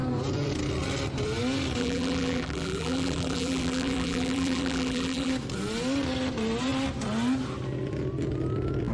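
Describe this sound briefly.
Rotary-engined race cars revving hard through burnouts, the engine note wobbling up and down as the throttle is worked, with tyre squeal.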